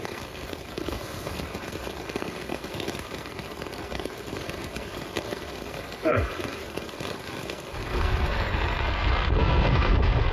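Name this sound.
rain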